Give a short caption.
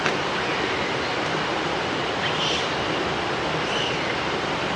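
Steady rushing outdoor background noise.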